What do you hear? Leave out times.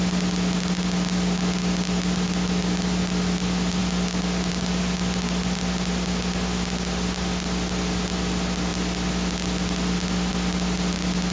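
Steady hiss with a constant electrical hum and no other sound: the noise floor of a silent home-movie transfer.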